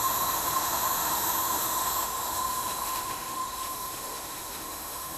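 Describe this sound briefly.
Live-steam garden-railway locomotive running with a light rattling and clicking.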